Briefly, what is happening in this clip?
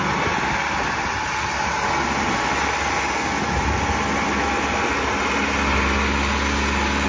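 Massey Ferguson 385 tractor's diesel engine running steadily as it hauls a loaded soil trolley over a dirt track.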